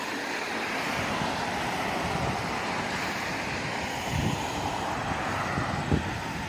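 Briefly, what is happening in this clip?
Road traffic: a minivan driving past, its tyre and engine noise swelling and fading.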